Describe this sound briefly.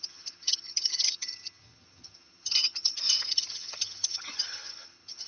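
Metal climbing gear, carabiners and quickdraws hanging from a harness, clinking and jangling irregularly as the climber moves, with light scraping against the rock.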